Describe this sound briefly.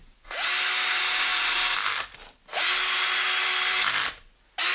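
Hilti cordless drill/driver driving the screws into the plastic clamshell housing of an impact wrench. It makes seven short runs of steady motor whine, one screw at a time, with brief pauses between.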